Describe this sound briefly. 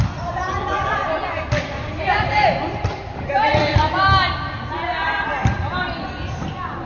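Indoor volleyball play in a large, echoing sports hall: the ball is struck by hands and slaps the wooden court in sharp knocks, under constant calling and shouting from players.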